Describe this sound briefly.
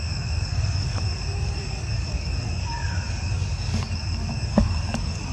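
Steady high-pitched insect drone of crickets or cicadas, holding a few even tones, over a low background rumble. A few faint clicks and rustles come and go.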